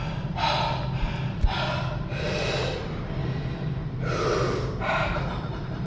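A man breathing heavily in and out, about six deep breaths in a row, as he readies himself for a heavy barbell squat set.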